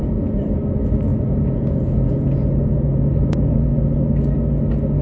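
Jet airliner cabin noise while taxiing: the engines' steady low rumble with a steady hum, and a single sharp tick about two-thirds of the way through.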